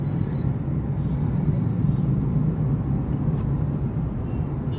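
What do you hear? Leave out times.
Steady hum of a car and slow city traffic heard inside the car's cabin.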